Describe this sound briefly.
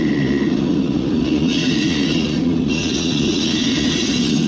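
Freight train of tank cars rolling past at speed: a steady loud rumble of steel wheels on the rail with a hiss of rushing noise.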